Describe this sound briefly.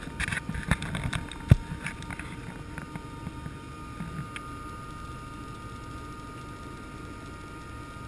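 Helicopter engine and rotor running, heard from inside the cockpit: a steady whine over a low rumble.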